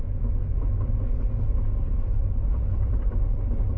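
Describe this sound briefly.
Electric Cat 320 Z-Line excavator tracking along, heard from inside the cab: a loud, steady hum and whine from its electric drive and hydraulics, with rattle from the steel tracks.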